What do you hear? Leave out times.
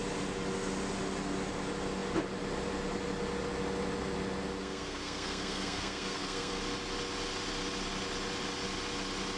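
Class 172 Turbostar diesel multiple unit rolling in along the platform and drawing to a stand, its diesel engines running with a steady hum of several tones.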